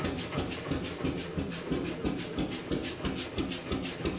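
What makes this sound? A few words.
hot-bulb engine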